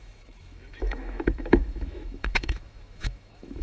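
Scattered sharp clicks and knocks from road bicycles and cycling shoes close to the microphone, over a low rumble and faint voices.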